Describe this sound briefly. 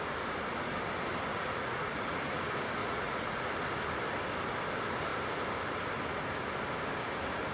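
Heavy downpour: a loud, steady hiss of rain falling on roofs, trees and pavement, with water spilling off a roof edge.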